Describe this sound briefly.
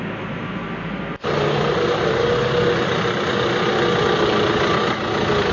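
Eicher light truck's diesel engine running as the truck manoeuvres.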